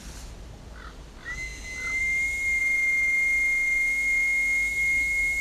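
A homemade green-willow bark whistle blown in one long, steady, high note of about four seconds, starting about one and a half seconds in and dipping slightly in pitch as it cuts off.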